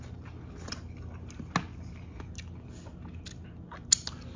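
Chewing food: soft mouth clicks and smacks, with a sharper click about one and a half seconds in and another near the end.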